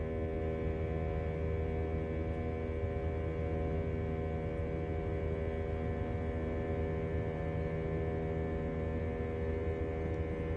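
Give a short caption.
Jet airliner cabin noise in the climb after takeoff: the engines' steady drone, a low rumble with several steady hum tones over it.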